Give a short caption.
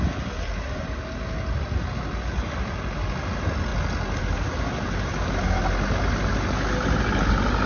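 Mitsubishi Fuso truck loaded with sugarcane, its diesel engine running at low speed as it crawls along a rutted field track. The engine grows steadily louder as the truck comes up close.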